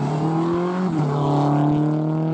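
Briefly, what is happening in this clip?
Rally car engines at full throttle, several cars in turn. The engine note climbs through each gear and drops sharply at every shift, and sinks as the cars slow for corners before pulling away again.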